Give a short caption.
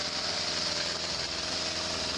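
Diesel farm tractors and a forage harvester running steadily during a maize silage harvest. It is a loud, even engine sound with no change in pitch.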